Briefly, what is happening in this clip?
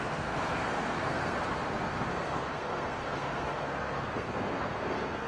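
Road traffic noise: a steady hiss of passing vehicles.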